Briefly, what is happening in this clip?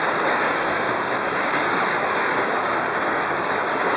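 Wind rushing over a motorcycle-mounted camera's microphone at road speed: a steady, even rush with no clear engine note.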